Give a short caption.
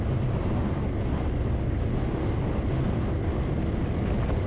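Steady wind rush on the microphone of a camera riding on a moving motorbike, over the low rumble of the bike and its tyres on the road.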